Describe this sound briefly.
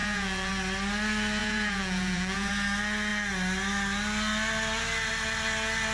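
Two-stroke chainsaw at full throttle cutting into the trunk of a standing tree, its pitch dipping and wavering as the chain bites.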